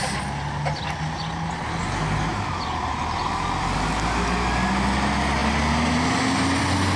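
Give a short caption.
MCI transit coach with a Detroit Diesel Series 60 engine.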